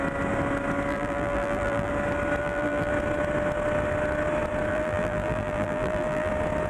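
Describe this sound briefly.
Honda CB600F Hornet's inline-four engine running at a steady highway cruise, heard from the rider's seat with wind and road noise.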